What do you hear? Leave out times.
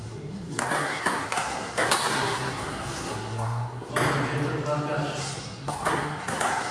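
Table tennis ball clicking off the bats and table during play, with people talking.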